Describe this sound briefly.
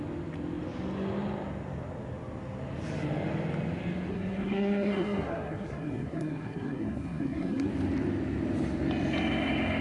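Low rumble of distant engines, a hum whose pitch rises and falls.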